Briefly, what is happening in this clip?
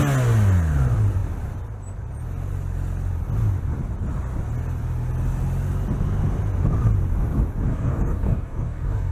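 Police motorcycle engine running at low speed, revving up and easing off several times.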